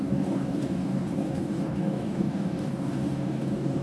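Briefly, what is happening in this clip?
Inside a moving city bus: steady engine and road noise.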